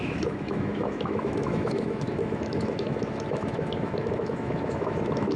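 Small 12 V submersible water pump running with a steady hum, and water gurgling, bubbling and splashing as it circulates through clear vinyl tubing and an aluminum transmission-cooler radiator.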